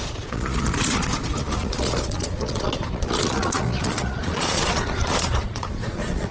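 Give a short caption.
Plastic tablecloth rustling and crinkling as it is shaken out and spread over a rug, in several short bursts.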